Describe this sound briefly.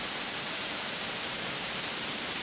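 Tall indoor waterfall plunging close by: a steady, even rush of falling water.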